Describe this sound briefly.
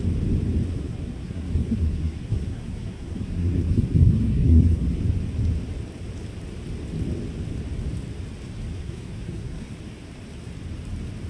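Thunder rolling over steady rain.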